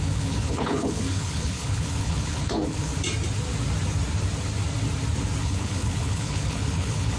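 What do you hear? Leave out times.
Vegetables stir-frying in a wok over a gas wok burner: a steady burner roar under continuous sizzling.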